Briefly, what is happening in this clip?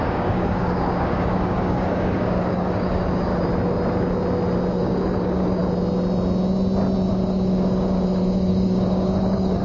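Quadcopter's brushless motors and propellers running with a steady buzzing hum, heard close from the camera carried on the drone.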